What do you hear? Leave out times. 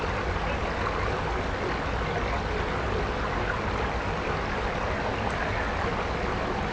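A small stream running and trickling steadily over stones.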